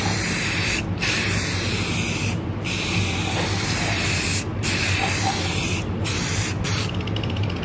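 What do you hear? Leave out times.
Rust-Oleum gloss clear coat hissing from an aerosol spray can in repeated passes. The hiss cuts off briefly between passes.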